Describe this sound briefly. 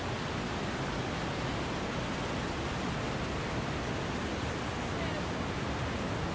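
Steady rush of white water: a fast river pouring over boulders and small cascades in rapids.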